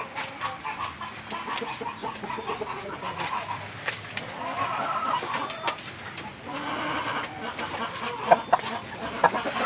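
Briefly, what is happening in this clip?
Índio Gigante chickens clucking.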